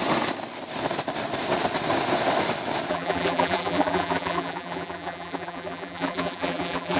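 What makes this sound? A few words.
jet engine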